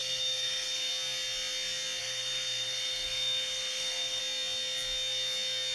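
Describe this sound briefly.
Bee vacuum running steadily as its hose sucks a honeybee swarm off a house eave: a constant motor whine with a high steady tone over rushing air.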